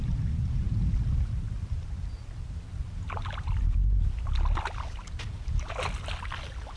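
Wind buffeting the microphone, with a gust about three and a half seconds in. From the middle on come several brief crackly sounds, the last and loudest near the end.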